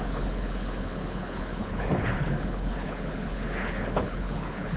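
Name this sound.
diesel engine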